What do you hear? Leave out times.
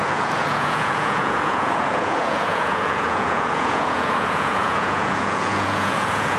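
Dense city road traffic: a loud, steady din of tyres and engines, with low engine hum swelling a few times as vehicles pass.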